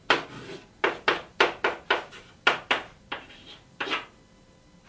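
Chalk writing on a chalkboard: a quick, uneven run of about a dozen sharp taps and short scrapes as the characters go down, stopping about four seconds in.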